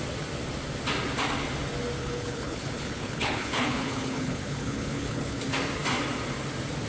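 Sharp clacks of the plastic radiator fan shroud and motor being handled and worked loose, in three pairs about two seconds apart, over a steady mechanical hum.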